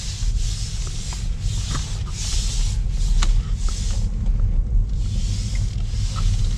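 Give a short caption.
Inside a Ford Focus creeping forward and turning: steady low rumble of the engine and tyres at crawling speed. Patches of soft hiss come and go as hands slide round the steering wheel, with a few light clicks.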